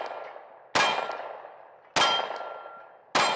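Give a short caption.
Glock 43X MOS 9mm pistol fired at a slow, steady pace.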